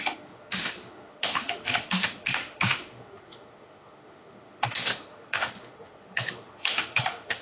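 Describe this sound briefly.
Computer keyboard being typed on: three runs of quick key clicks with short pauses between them.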